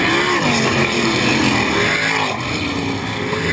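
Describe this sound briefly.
A field of dirt-track sprint cars racing past, their V8 engines loud and continuous, each pass swelling and falling in pitch as the cars go by and into the turn.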